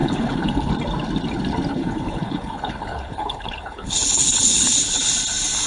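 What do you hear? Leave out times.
Scuba regulator breathing underwater.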